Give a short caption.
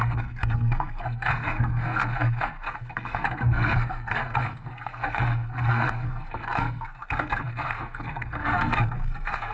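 Water rushing and slapping along the hull of an Optimist sailing dinghy under way, with frequent knocks and bumps through the boat, picked up by a camera mounted on the hull.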